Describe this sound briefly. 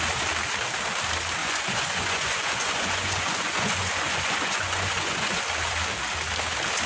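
Steady heavy rain falling, an even dense hiss, with an uneven low rumble underneath.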